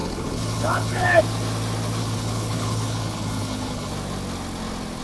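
Fire engine's motor running steadily, its note stepping to a new steady pitch about half a second in. Two brief shouted calls come over it early on, and the engine sound cuts off abruptly just before the end.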